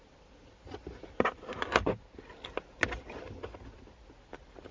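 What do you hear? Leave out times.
Irregular clicks, taps and light rattles of hard plastic and metal parts being handled as an old Bulletpoint ball-type dash mount is unscrewed and lifted off a Jeep dash tray.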